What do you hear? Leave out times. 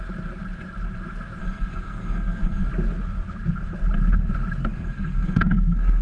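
Trimaran under sail: a steady rush of water along the hulls and wind on the boat-mounted camera, swelling and easing with the boat's motion, with a few sharp knocks from gear on deck.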